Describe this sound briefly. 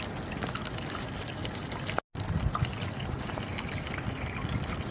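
Thin stream of water running from a public fountain's tap and splashing steadily into the basin below, a continuous trickle.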